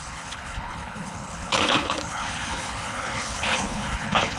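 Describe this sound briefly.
Sharp metal clanks and knocks from a small Char-Broil portable charcoal grill's lid being handled.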